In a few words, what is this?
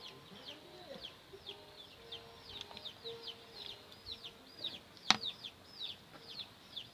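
bird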